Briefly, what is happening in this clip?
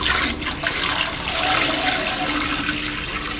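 Red wine poured steadily from a glass jug into a Monsieur Cuisine's stainless steel mixing bowl, splashing into the juice already in it.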